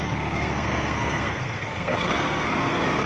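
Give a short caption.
Diesel engine of a CAT backhoe loader running close by, amid crowd voices and motorcycle engines.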